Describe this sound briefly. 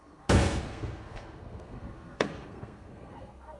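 Aerial firework shells bursting overhead: sharp booms, each trailing off in a rolling echo. They come in a quick cluster of four early on.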